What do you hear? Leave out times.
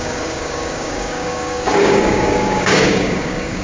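Excavator-mounted rock drill rig running steadily with a hum, broken by sharp clanks.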